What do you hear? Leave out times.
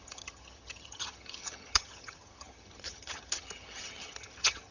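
A person chewing and biting fried chicken close to a microphone: scattered crunches from the crispy coating and wet chewing, irregular throughout. A steady low hum runs underneath.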